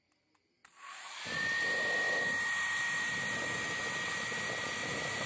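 Old Super Dryer 750 hair dryer switched on at its low setting with a click about half a second in. The fan spins up within about half a second to a steady rushing whir with a high whine, then stops just before the end.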